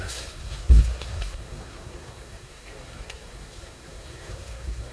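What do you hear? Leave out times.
A compound bow shot.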